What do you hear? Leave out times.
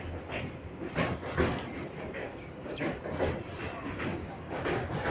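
Express passenger train running at speed, its coach wheels clattering over rail joints in an uneven clickety-clack over a steady rumble, heard from an open coach door.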